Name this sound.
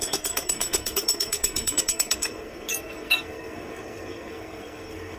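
metal clicking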